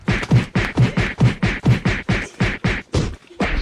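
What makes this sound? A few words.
hitting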